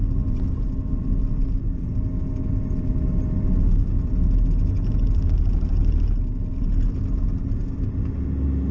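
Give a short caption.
Bobcat E42 mini excavator's diesel engine running steadily, heard from inside the closed cab, with its note wavering slightly now and then as the boom and bucket are worked.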